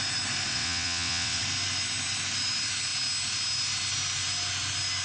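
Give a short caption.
Gulfstream G450 business jet's two Rolls-Royce Tay turbofans running at low taxi power as the jet rolls on the runway. The sound is a steady jet rush with several thin, high whistling tones over it, and no spool-up.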